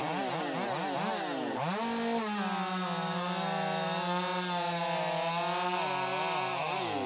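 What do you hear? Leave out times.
Two-stroke Husqvarna 550 XP chainsaw engines running at full throttle, cutting through logs with .325 full-chisel chain.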